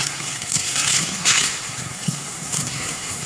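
Thin Bible pages being turned by hand: a few short paper rustles, the loudest just before the middle, over a low steady room hum.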